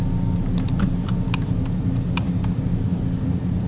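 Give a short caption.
Computer keyboard typing: irregular, scattered key clicks over a steady low hum.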